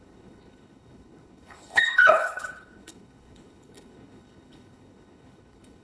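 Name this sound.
dog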